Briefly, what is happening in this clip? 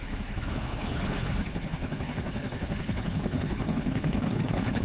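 Boeing CH-47F Chinook tandem-rotor helicopter running on its twin turboshaft engines: a fast, steady rotor-blade chop over turbine noise, with a faint high whine.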